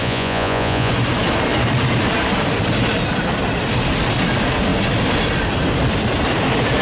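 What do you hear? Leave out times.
Norfolk Southern freight train passing close by: a loud, steady rush and clickety-clack of freight-car wheels over the rails.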